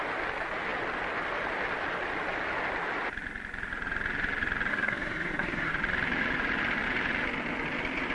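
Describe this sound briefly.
Steady mechanical din like heavy machinery running.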